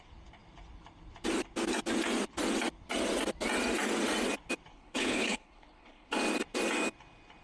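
Rotary cap compression moulding machine running, giving off a string of irregular short bursts of hissing noise, some lasting under half a second and one about a second long, which start a little over a second in and stop shortly before the end.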